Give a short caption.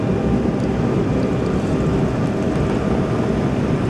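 Cabin noise of an Embraer 190 airliner during its landing roll: a steady rumble from the GE CF34 engines and the wheels on the runway, with a faint steady whine over it. The raised spoilers show the jet is still decelerating.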